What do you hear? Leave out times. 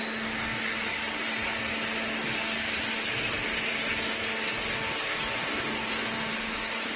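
Machinery of a cardboard baling line running steadily.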